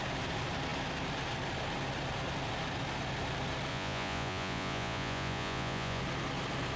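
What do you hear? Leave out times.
Helicopter in flight heard from inside the cabin: the engine and main rotor make a loud, unbroken drone with a steady low hum and a higher whine held at one pitch.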